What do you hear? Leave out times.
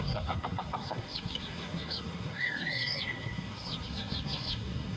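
Chickens in a pen.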